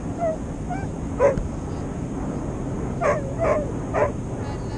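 A Labrador retriever giving a string of short, high yips and barks, some bending in pitch like whines, with three close together about three to four seconds in.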